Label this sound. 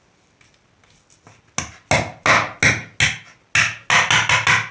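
whisk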